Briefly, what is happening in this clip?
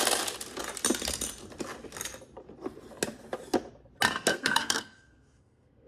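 Plastic toy wheelie bins and a toy garbage truck being handled on a wooden floor: a run of irregular clicks, taps and clatters.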